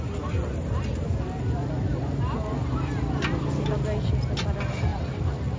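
Indistinct voices and a low steady rumble, with a few sharp clicks of metal spatulas on a griddle in the second half.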